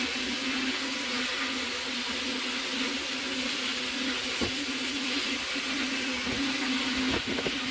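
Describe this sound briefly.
Shop-built vapour blaster's nozzle hissing steadily as it sprays water-and-abrasive slurry with compressed air onto an aluminium part, with a steady hum underneath.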